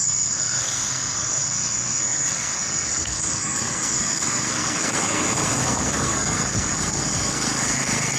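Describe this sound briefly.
Motor vehicles pass on the road, each rising and fading.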